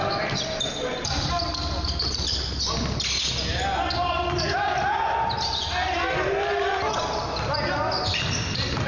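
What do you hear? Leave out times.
Basketball bouncing on a hardwood gym floor amid voices, with a deep steady bass tone underneath for long stretches.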